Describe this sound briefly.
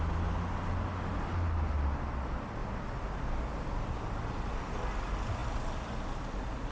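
Outdoor street ambience: a steady low rumble of road traffic, with no single event standing out.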